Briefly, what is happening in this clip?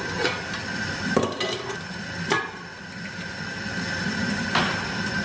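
Kitchen clatter: dishes and utensils being handled and set down, a string of sharp knocks and clinks at irregular intervals.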